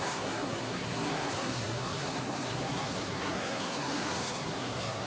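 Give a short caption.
Pavement winged sprint cars racing on an oval, their V8 engines revving up and down in pitch as the cars pass through the corners and down the straights.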